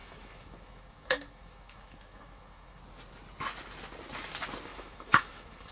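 A camping kettle and plastic bowl being handled. A metallic clink comes about a second in, then some rustling, and a sharper knock near the end, all over a steady low hiss.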